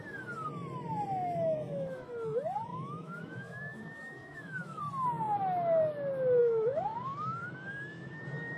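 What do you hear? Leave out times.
Emergency vehicle siren in a slow wail.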